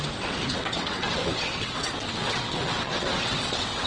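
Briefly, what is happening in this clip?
Oil filter assembly line running: a steady machine din from conveyors and presses, with frequent metallic clicks and clanks.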